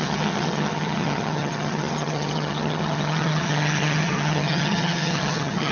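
Shallow creek water running steadily, with a low, steady motor drone under it that grows louder about three seconds in.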